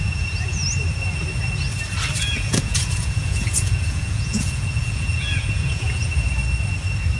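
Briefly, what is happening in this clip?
Outdoor ambience: a steady low rumble under a thin, steady high-pitched tone, with scattered faint bird chirps. A few sharp knocks cut through.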